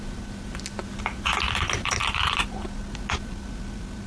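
Typing on a computer keyboard: a few faint keystrokes, then a quick run of them, then a single louder key press about three seconds in, as the question is entered and sent.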